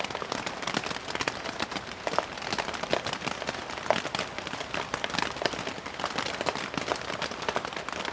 Soundscapes > Other
Rain under Roof Plastic Sheet ZoomF3 RodeNTG5 32bitFloat 250423 003 Tr2
Rain drops on a plastic foil. Recorded in the city. Zoom F3 Rode NTG5
plastic, weather